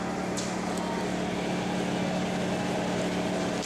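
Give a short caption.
A loud, steady mechanical hum under a continuous rushing noise.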